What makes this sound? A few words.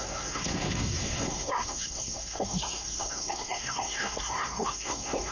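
chicken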